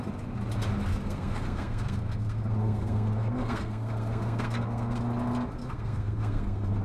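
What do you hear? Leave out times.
Rally car engine, heard from inside the cabin, driven hard on a gravel stage: the revs climb and drop again and again through gear changes and corners. Frequent sharp clicks of gravel hitting the car run through it.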